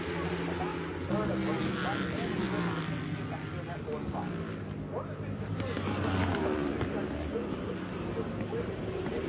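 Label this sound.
motorcycle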